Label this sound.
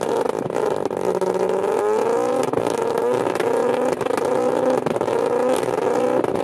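car engine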